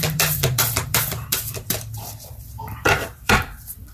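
Tarot cards being shuffled and handled: a quick run of light card clicks that thins out after about two seconds, then two sharp snaps half a second apart near the end.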